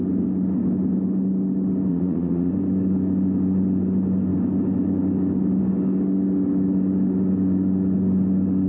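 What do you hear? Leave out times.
Cabin drone of a Beech 200 King Air's twin PT6A turboprops in flight: a steady low hum of propeller and engine tones.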